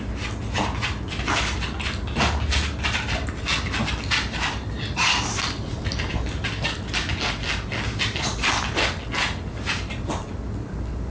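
Pomeranian eating from a food bowl: quick, irregular chewing clicks and crunches that stop near the end.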